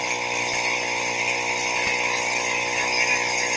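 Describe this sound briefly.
Small engine of a 7 hp rotary tiller (power weeder) running under load, rising and falling in loudness as it is revved up and eased off, with some rattle.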